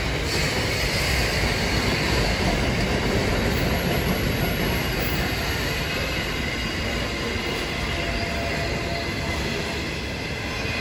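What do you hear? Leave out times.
Container wagons of a long freight train rolling past on jointed track, a steady rumble of steel wheels on rail with a faint high wheel squeal.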